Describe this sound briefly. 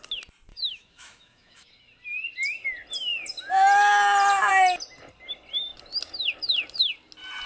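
Birdsong ambience of repeated short chirps, with three cries laid over it.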